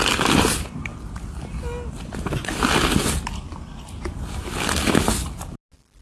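Plastic feed sack crinkling and rustling under monkeys' hands, in three louder bursts, cutting off suddenly near the end.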